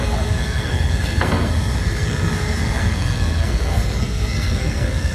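Electric dog-grooming clipper running with a steady buzz as it trims a long-haired chihuahua's coat. There are a couple of faint clicks, one at the start and one just under one and a half seconds in.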